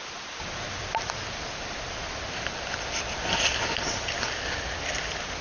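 A single sharp click about a second in, then faint crunching and rustling of footsteps on dry fallen leaves from about three seconds in.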